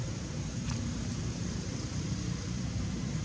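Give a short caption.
Steady outdoor background noise.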